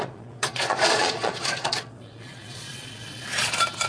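Metal ladle clinking and scraping against a cooking pot as snails and coconut-milk sauce are scooped out and poured into a ceramic bowl, in two bursts: one about half a second in and one near the end.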